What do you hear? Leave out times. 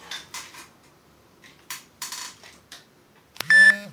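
Scattered clicks and clinks of small metal hardware and a clear plastic plate being handled while a drill guide is put together.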